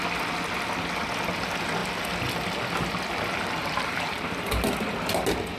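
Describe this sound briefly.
Chicken pieces sizzling and bubbling in the hot oil of an electric deep fryer, a steady hiss.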